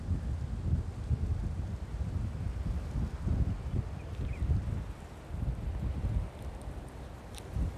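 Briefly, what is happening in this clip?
Car driving slowly, a steady low road and engine rumble inside the cabin.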